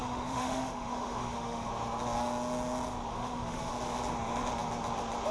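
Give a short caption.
Yamaha YFZ450 quad's single-cylinder four-stroke engine revving up and down as it is held in a wheelie.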